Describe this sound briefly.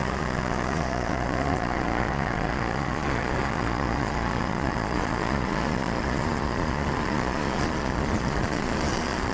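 Go-kart engine running under throttle, heard close up from the kart itself.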